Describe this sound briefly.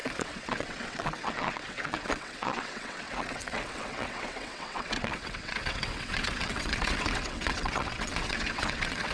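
Wind rushing over the camera microphone while a mountain bike rolls down a dirt singletrack, with tyre noise and the bike rattling and knocking over bumps.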